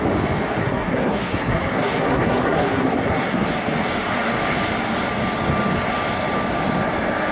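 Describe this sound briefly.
Airbus A320-251N (A320neo) airliner's CFM LEAP-1A turbofan engines running at taxi power as the aircraft taxis past: a steady rushing engine sound with a thin, steady whine.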